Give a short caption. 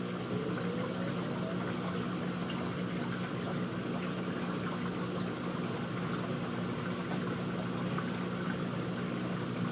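Aquarium pump running: a steady hum under the sound of moving water.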